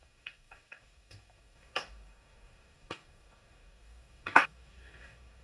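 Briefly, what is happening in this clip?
Small screw being driven by hand with a screwdriver through the socket of a steel slick into its wooden handle.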